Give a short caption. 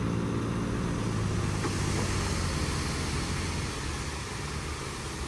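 Heavy construction machine's diesel engine running at a steady speed with a constant low note.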